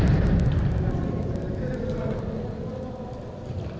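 Large indoor five-a-side football hall: the rumbling tail of a loud hit dies away over the first second, leaving a low, steady hall rumble with faint distant voices of players.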